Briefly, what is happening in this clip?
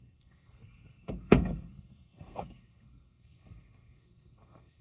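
Knocks and thumps from a Honda Civic's cardboard-backed headliner being worked forward off its retaining snaps: a few light knocks.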